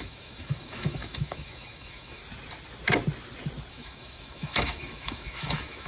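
Pliers working steel tie wire around a bamboo post: small scraping ticks and two sharp metallic clicks about a second and a half apart, the second the louder. A faint steady insect drone sounds behind.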